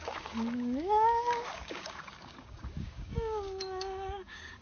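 A woman's voice in two long drawn-out notes, the first sliding upward and then held, the second held steady about two seconds later, with a canoe paddle splashing in the water between them.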